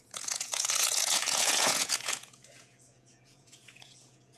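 Foil wrapper of a Topps Chrome Update baseball card pack being torn open, a dense crinkling and ripping that lasts about two seconds, followed by a few faint ticks.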